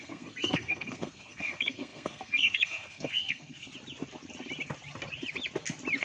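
Month-old turkey poults, a Bourbon Red × Black Spanish cross, peeping: many short, high, arched whistle-like calls in quick succession, with light clicks between them.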